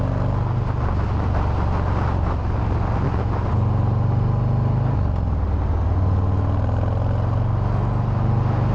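2018 Harley-Davidson Sport Glide's Milwaukee-Eight 107 V-twin running through a Bassani Road Rage 2-into-1 exhaust while the bike cruises, heard from the rider's seat. The engine note rises a little about three seconds in and falls back about five seconds in.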